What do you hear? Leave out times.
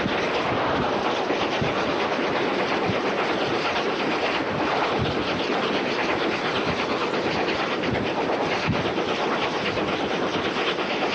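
South Australian Railways 520-class streamlined 4-8-4 steam locomotive running at speed with its carriages, heard from a vehicle pacing it alongside: a loud, unbroken rush of running noise.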